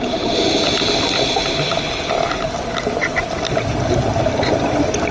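Underwater coral-reef ambience heard through an underwater camera: scattered crackling clicks over a steady hiss. A diver's sharp inhale through a scuba regulator comes right at the end.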